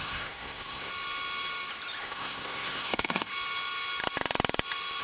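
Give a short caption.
Hand tools working on scrap metal: irregular clicks, knocks and short scrapes over a steady background hum.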